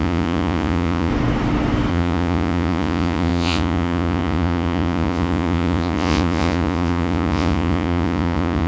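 Steady machine hum of garage equipment, with one constant low tone over a low rumble. A few faint light clicks from small brake parts and a lubricant tube being handled on the bench, about three seconds in and again a few seconds later.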